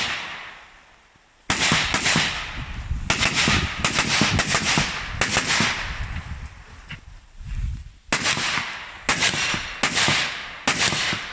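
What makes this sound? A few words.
rifle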